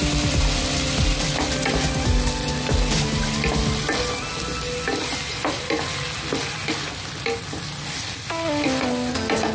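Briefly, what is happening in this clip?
Chicken feet sizzling in a frying pan as a wooden spatula stirs them through tomato sauce.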